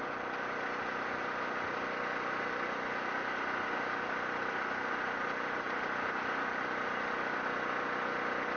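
Steady mechanical hum that holds the same pitch and level throughout.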